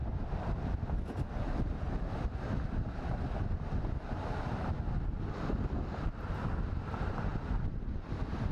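Wind buffeting a helmet-mounted microphone on a moving motorcycle, a loud, steady rush, with the bike's engine running underneath.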